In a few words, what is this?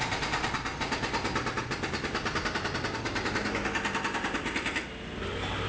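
road works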